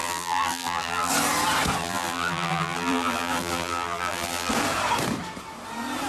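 Car spinning donuts, its tyres squealing in wavering glides over the steady note of the engine.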